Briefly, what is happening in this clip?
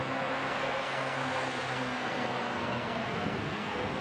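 Korail commuter electric train pulling out of a station, its wheels and running gear rumbling steadily.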